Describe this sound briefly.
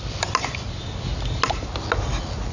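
Knife chopping the claw tips off raw chicken feet.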